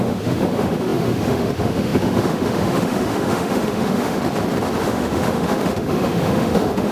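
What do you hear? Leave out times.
Steady rushing of a multi-tiered waterfall pouring into a river pool, mixed with wind noise on the microphone.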